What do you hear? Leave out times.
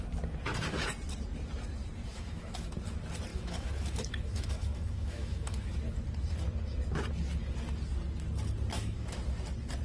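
Hands handling denim on a small metal darning loom: scattered light clicks of the loom's wire hooks and rustling of the fabric.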